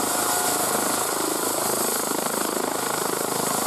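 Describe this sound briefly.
Eurocopter EC135 rescue helicopter running on the pad, its turbines and rotor giving a steady loud noise.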